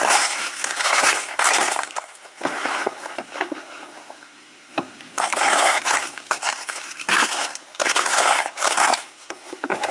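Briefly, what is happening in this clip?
Metal hand trowel scooping and scraping a loose soil and rice-husk mix across a plastic seedling plug tray.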